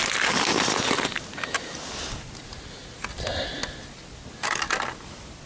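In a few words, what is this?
ice crunching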